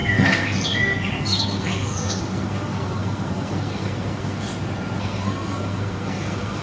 Lange Winkelhaakstraat, Antwerpen, Belgium - Morning ambience.
Calm morning in Antwerpen. Bird songs, city noises, sirens wailing in the distance, air conditioning and bell sounds.
Recorded with a Sound Devices MixPre-6 and a pair of stereo LOM Usi Pro.